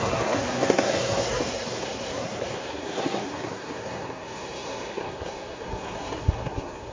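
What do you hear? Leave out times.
Longboard wheels rolling on asphalt.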